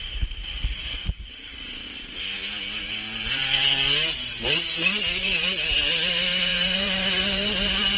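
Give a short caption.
Two-stroke engine of a KTM 125 SX motocross bike under way.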